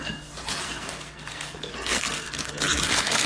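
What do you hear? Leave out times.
A few light clinks of kitchenware being handled.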